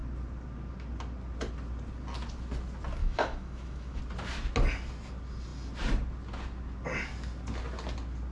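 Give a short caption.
Scattered knocks and clicks of hands and tools working on a Jeep windshield and its rubber seal.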